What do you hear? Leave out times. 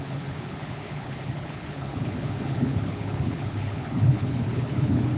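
Heavy rain pouring in a thunderstorm, with a steady low thunder rumble underneath.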